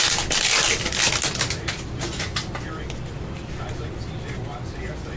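Foil wrapper of a Panini Prizm football card pack being torn open, crinkling sharply for about two seconds, then faint handling as the cards come out.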